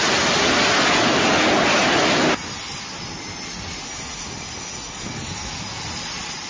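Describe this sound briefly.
F/A-18 Super Hornet twin jet engines on a carrier deck.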